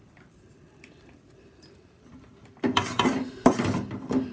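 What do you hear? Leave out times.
Metal perforated ladle scraping and clanking against an aluminium kadai while stirring thick roasted gram burfi dough.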